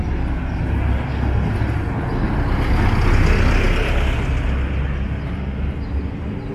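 A vehicle passing close by on the street, swelling to its loudest about halfway through and then fading, over a low rumble.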